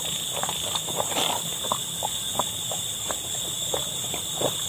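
A person drinking young coconut water straight from the nut: soft, irregular swallowing and gulping sounds, a few per second, over a steady chorus of crickets and other night insects.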